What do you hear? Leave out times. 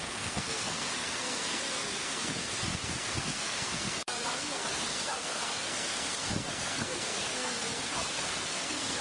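Large waterfall, a loud steady rush of falling water.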